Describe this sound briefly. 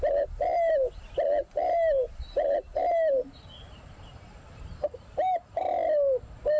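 Dove cooing loudly: groups of short coos that rise and fall in pitch.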